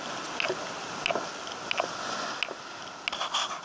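Footsteps on a wooden boardwalk, sharp and evenly spaced at about one and a half steps a second, over a faint steady hiss.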